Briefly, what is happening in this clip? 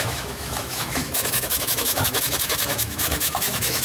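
Garlic being grated on a hand grater over skewered raw beef.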